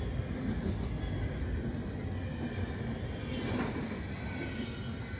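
Covered hopper cars of a CN unit grain train rolling past fast: a steady rumble of steel wheels on rail with faint high wheel squeal, swelling briefly about three and a half seconds in.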